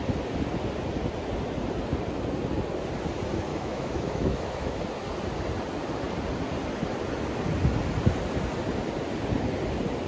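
Surf breaking and washing up the beach in a steady rush, with gusts of wind buffeting the microphone.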